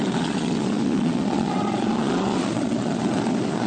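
Several motorcycle engines running at low speed as a group of bikes rides slowly in, their overlapping engine notes gently rising and falling.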